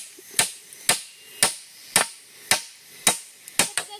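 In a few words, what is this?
hammer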